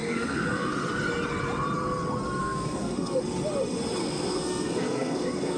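Bolliger & Mabillard floorless roller coaster train rolling slowly along its steel track out of the station toward the lift hill, a steady rumble of wheels on rail.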